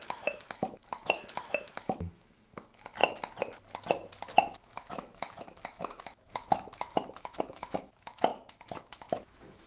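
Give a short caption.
Handheld pump gun of a plastic cupping set drawing suction on cups.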